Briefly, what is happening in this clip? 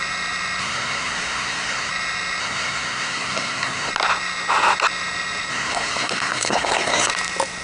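Conner Peripherals 210 MB 1990s hard drive running with a steady high whine.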